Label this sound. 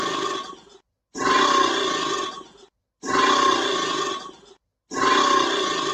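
alligator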